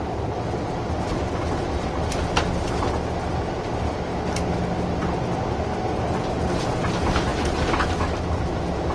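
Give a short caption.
Cabin of a route bus under way.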